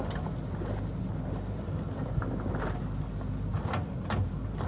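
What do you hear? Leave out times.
JCB backhoe loader's diesel engine running steadily under load while the rear bucket digs through rocks and gravel in a shallow riverbed. Repeated sharp clanks and knocks of stone against the steel bucket come through.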